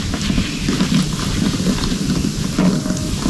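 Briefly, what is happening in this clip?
Liquid poured from a plastic bottle over wet dreadlocks, trickling and dripping into a plastic basin below; faint.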